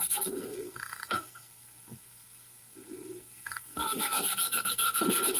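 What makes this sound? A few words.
paintbrush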